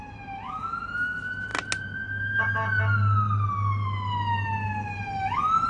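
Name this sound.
siren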